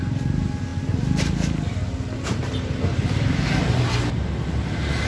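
A motor vehicle engine running steadily, with a few sharp knocks.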